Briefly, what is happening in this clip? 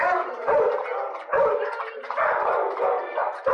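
Dogs barking in an animal shelter's kennel block: a near-continuous run of barks from several dogs.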